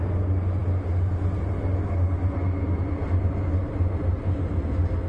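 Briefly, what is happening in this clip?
MTR M-Train subway car running between stations, heard from inside the passenger car: a steady, loud, deep rumble of wheels and running gear, with humming tones that drift slowly in pitch.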